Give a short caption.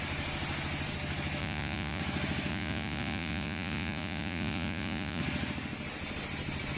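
Sawmill bandsaw cutting along a dry teak log: a loud, steady mechanical run with a low hum.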